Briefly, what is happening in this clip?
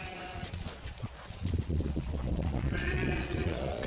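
Zwartbles ewes bleating close by.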